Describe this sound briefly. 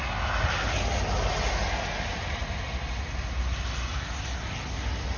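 Road traffic.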